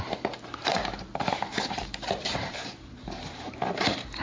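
Small cardboard product box being opened by hand: irregular sharp knocks, taps and scrapes of the cardboard flaps and packing, with light rustling between.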